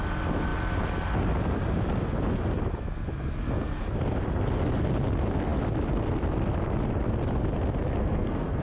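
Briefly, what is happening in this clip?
Honda ADV150 scooter under way: its single-cylinder engine runs steadily, with wind noise rushing over the microphone.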